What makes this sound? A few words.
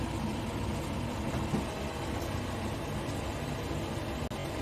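kitchen knife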